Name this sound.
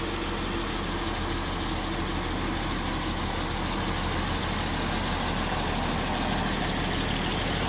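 tractor engine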